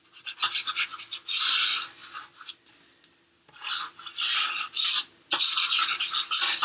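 Multipurpose liquid glue's applicator tip rubbed back and forth over cardstock paper, a few short scratchy strokes with brief pauses between.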